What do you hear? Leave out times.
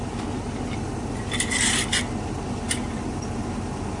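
Gloved hands handling a metal fuel bottle and the metal legs of a camping stove on concrete: a few scattered clicks and knocks.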